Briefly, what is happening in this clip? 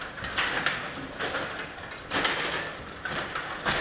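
Stiga table hockey in play: a dense, irregular clatter of plastic clicks and knocks as the rods are pushed and twisted and the plastic figures and puck strike one another and the rink boards.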